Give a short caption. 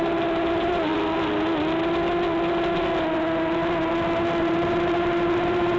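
Electric motors and propellers of a small quadcopter drone, heard through its onboard camera: a loud, steady whine.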